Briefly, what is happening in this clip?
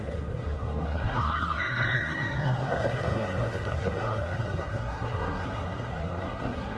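Vekoma junior roller coaster train running along its steel track with a steady rumble.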